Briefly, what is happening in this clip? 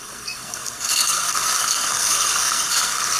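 Surgical implant motor and handpiece turning a twist drill into upper-jaw bone: a steady whine over the hiss of saline irrigation and suction.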